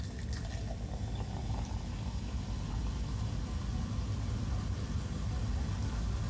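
Soda poured from a can into a plastic cup, the fizzing and splashing growing gradually louder, over a steady low rumble. A few light clicks near the start.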